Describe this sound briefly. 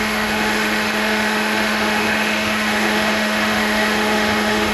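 Finish Thompson EFP27 electric drum pump running steadily on its fast setting while pumping bleach, a constant motor hum with several steady tones.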